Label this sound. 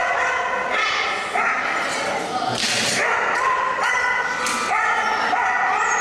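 dog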